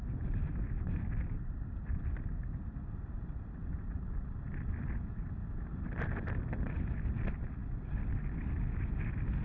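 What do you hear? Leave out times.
Riding noise of a Yamaha XT660Z Ténéré's single-cylinder engine and tyres on gravel, buried in wind rushing over the camera microphone.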